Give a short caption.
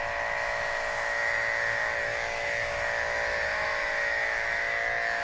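Professional corded electric pet clipper running with a steady buzz as it trims a long-haired cat's coat.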